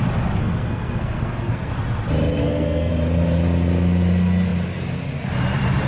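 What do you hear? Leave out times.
Road traffic: pickup trucks towing horse trailers and other vehicles passing, a steady mix of engine and tyre noise.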